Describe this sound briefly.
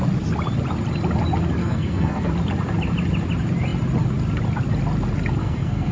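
Outdoor ambience: a steady low rumble with faint, scattered small ticks and chirps.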